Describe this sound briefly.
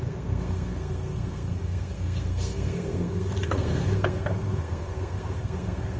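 Steady low background hum.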